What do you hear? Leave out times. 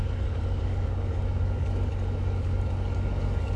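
Cessna 180's six-cylinder Continental O-470 engine and propeller running steadily, a loud even drone heard from inside the cabin.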